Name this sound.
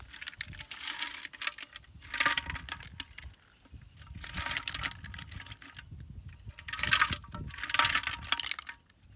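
snail shells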